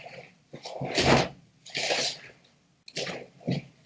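A person's short, forceful breaths, about four noisy bursts with the loudest a little over a second in, from a karateka exerting himself through kata movements. The sound comes through a video-call microphone that cuts to silence between the breaths.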